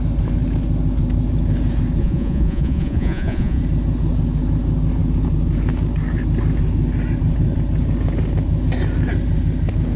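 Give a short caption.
A 1947 Bombardier snowmobile's engine idling steadily.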